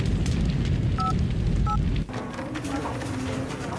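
Three short two-tone telephone keypad beeps over a low, rumbling background noise that drops away a little after one and a half seconds in, leaving a quieter bed of faint sounds.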